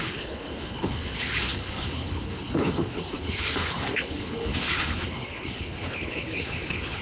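Sheets of painting paper rustling as a stack of paintings is leafed through page by page, in several short swells, with one sharper knock about two and a half seconds in.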